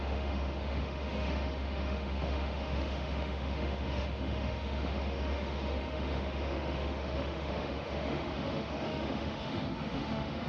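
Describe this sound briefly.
Truck engine and road noise heard from inside the cab while driving on the highway: a steady, loud low drone with tyre and wind rush over it.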